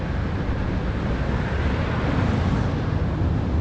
R. Dr. Almeida Lima - Brás, São Paulo - SP, 03164-000, Brasil - captação de campo aps